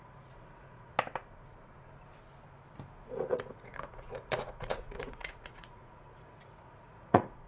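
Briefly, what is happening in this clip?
Scattered clicks and taps of a fountain pen and glass ink bottle being handled and set down on a wooden desk, with a couple of longer rustling swishes as a paper notebook is laid down and opened.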